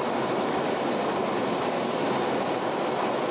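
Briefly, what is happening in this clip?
Hammer RC model jet turbine running at a steady speed: a loud, even jet roar with a thin high whine over it.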